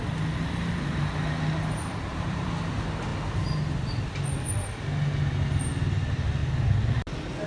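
Street traffic noise with a steady low engine hum from motor vehicles. Near the end it breaks off abruptly for an instant.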